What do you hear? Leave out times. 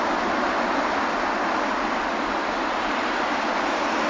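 Small surf breaking and washing up a sandy beach.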